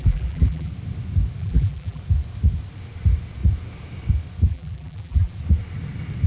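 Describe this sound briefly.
Intro soundtrack.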